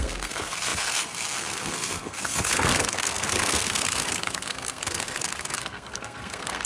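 Rain pattering on a nylon umbrella canopy held close, with the fabric rustling and crinkling as gusty wind buffets it. The noise swells louder about three seconds in.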